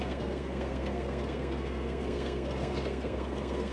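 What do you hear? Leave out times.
A Yanmar tractor's engine running at a steady pace while towing an old side-delivery hay rake, whose reel, tines and gearing rattle and clatter continuously as it rakes cut hay into a windrow.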